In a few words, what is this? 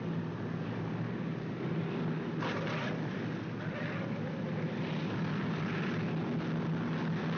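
propeller aircraft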